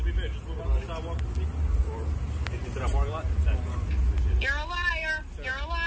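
A steady, loud low rumble of an outdoor street scene with men's voices talking faintly, then a man's voice close by near the end.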